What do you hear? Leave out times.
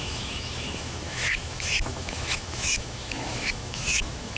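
Knife blade being stropped on a leather rein.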